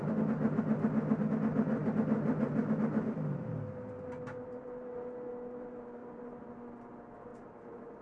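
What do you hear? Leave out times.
Holden Commodore race car's V8 running hard at racing speed, heard from the cabin.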